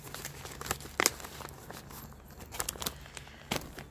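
Paper and packaging being handled, rustling and crinkling, with two sharper clicks, about a second in and near the end.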